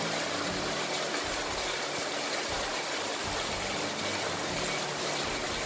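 Heavy rain pouring onto a paved street, a dense, even hiss that holds steady throughout.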